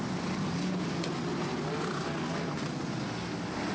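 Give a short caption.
Vintage sprint car engines running at demonstration pace on a dirt speedway: a steady, even drone without sharp revving.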